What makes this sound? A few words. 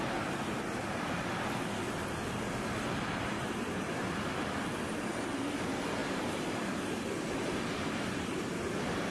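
freight train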